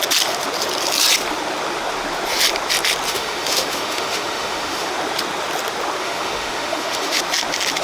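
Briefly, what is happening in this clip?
Steady flowing stream water, with irregular sharp knife cuts as banana-stem pith is sliced and chopped by hand, sometimes several in quick succession.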